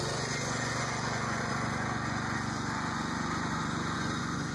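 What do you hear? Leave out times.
Kohler Command 15 single-cylinder engine of a Ford New Holland LS35 garden tractor running steadily as the tractor drives across grass, fed by a converted impulse-type fuel pump.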